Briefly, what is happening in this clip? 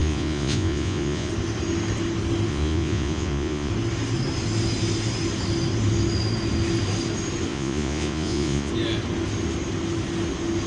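Interior running noise of an Auckland AM-class electric multiple unit heard from inside the passenger car: a steady hum tone over a low rumble.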